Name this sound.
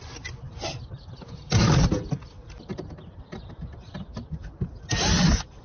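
power drill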